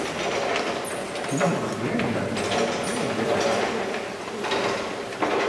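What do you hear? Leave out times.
Indistinct voices of a small group of people talking at a distance, with a few short knocks.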